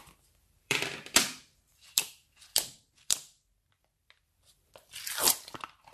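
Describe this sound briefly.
Hands stretching, folding and squeezing slime, some of it full of small beads: sticky crackling and crunching in irregular bursts with short pauses between handfuls.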